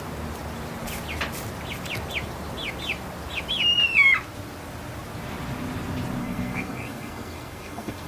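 Hens calling in a coop: a quick run of short high chirps, then a longer call that falls in pitch about four seconds in, followed by a few fainter calls.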